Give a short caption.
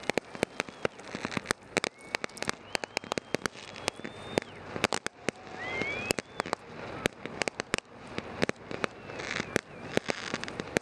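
Fireworks going off: a rapid, irregular string of sharp bangs and crackles, with a few short rising whistles in between.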